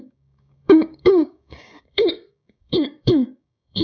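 A person clearing their throat over and over, about seven short falling grunts with pauses between them: a long, deliberately meaningful throat-clearing acted out in a radio play.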